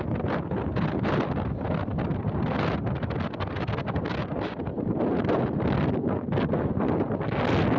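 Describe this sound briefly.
Wind rushing and buffeting the microphone of a camera carried on a moving vehicle, crackling throughout, with road and vehicle noise underneath.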